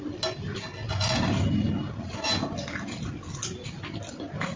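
Fingers mixing watery panta bhat (fermented rice) in a steel plate: faint wet squishing and light clicks of fingers against the metal, with a louder wet squelch about a second in.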